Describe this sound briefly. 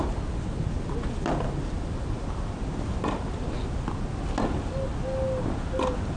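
Tennis ball struck by racquets during a rally.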